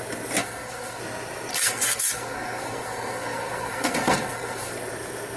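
Hand-work on a metal bench-top bearing tester: a few short scraping hisses, then a click and a sharp knock about four seconds in, over a faint steady hum.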